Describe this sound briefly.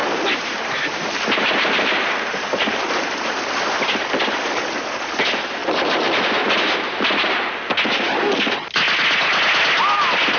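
Heavy gunfire.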